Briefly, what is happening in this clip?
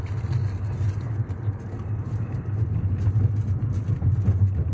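Car cabin noise while driving: a steady low road and engine rumble.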